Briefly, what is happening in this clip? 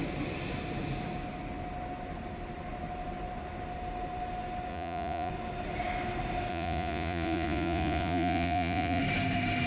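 A train at a station.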